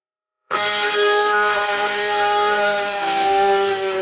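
Slite mini electric rotary grinder's small motor whining at a steady high pitch, coming in suddenly under a second in.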